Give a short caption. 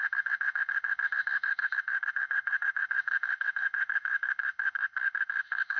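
Asian common toad giving its advertisement call: three long, loud, rapid pulsed trills.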